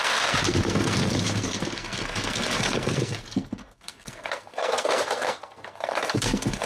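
Ice cubes clattering as they are tipped and shaken out of a plastic tub into a polystyrene box. They come in several spells, with a brief pause about halfway through.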